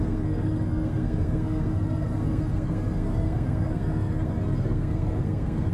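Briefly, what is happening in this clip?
Motor vehicle driving, heard from inside the cabin: a steady engine drone with road and tyre noise.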